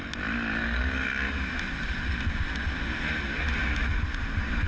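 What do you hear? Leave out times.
Motocross bike engine running hard, its pitch rising and falling again and again as the rider works the throttle, heard from a camera mounted on the bike, with a low wind rumble on the microphone.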